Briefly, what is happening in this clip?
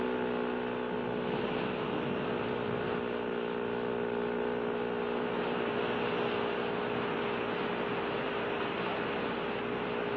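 An engine running at a steady drone, holding one pitch with no revving or change throughout.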